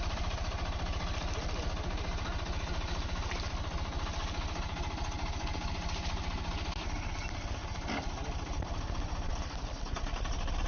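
Deutz-Fahr 50 hp tractor's diesel engine running steadily under load as the tractor crawls through deep paddy mud. A few sharp knocks come about eight and a half seconds in, and a moment later the engine runs noticeably louder.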